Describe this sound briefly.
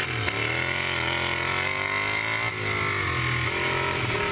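Racing lawn mower's engine run hard, heard from on board, its revs dropping and climbing back again several times as the mower lifts off for the turns and accelerates out of them.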